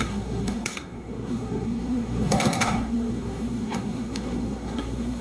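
Singer 201-2 sewing machine finishing a seam in denim: a few slow, even needle strokes that stop about half a second in. Then come scattered clicks and knocks as the handwheel is turned by hand and the work is freed, over a steady low hum.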